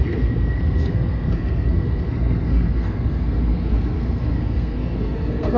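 Inside a commuter train pulling into a station: a steady low rumble of the moving train, with a thin whine that fades and a faint tone falling in pitch in the second half as the train slows.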